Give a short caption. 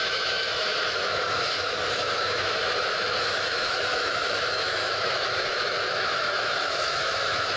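Demolition excavator running with a steady engine drone and hydraulic whine.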